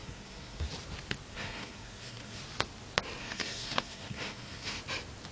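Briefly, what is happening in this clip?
Bengal cat rolling and rubbing on a carpet sprinkled with catnip: soft scuffing and rustling in short bursts, with scattered light clicks.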